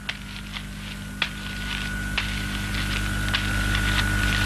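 Steady high-pitched whine over a low electrical hum, growing steadily louder, with a few faint clicks at irregular intervals.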